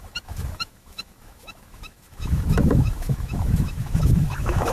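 A run of short, high chirps, about two or three a second, then from about halfway a much louder low rumble with knocks from the kayak and water while a hooked bass is reeled in alongside.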